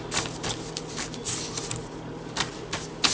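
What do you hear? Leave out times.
Paper, cardboard and plastic-wrapped picture-frame parts being handled: irregular rustling and crinkling with many scattered clicks and taps as the collage sheet is put into the frame and the cardboard backing laid on.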